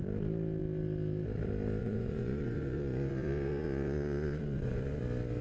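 Bored-up Yamaha Jupiter MX single-cylinder four-stroke motorcycle engine (177 cc) under way at speed. Its pitch climbs steadily for about four seconds, then drops sharply about four and a half seconds in and holds steady.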